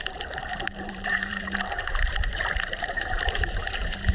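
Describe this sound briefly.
Underwater camera sound while snorkeling: a steady hiss and crackle of water.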